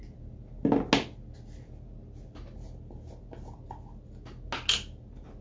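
Light tabletop handling sounds: soft scattered clicks and taps as a plastic jar of chalk paste and a small plastic squeegee are picked up, with a louder knock about a second in and another near the end.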